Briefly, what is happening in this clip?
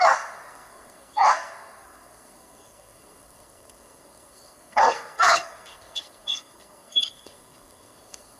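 A dog barking.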